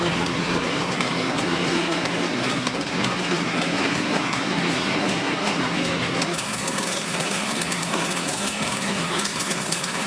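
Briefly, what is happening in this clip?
A thickness planer from about 1910 running steadily with a hum of several even pitches.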